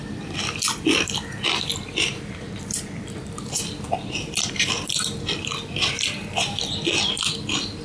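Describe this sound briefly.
Close-miked biting and crunchy chewing of raw vegetables, a carrot stick among them.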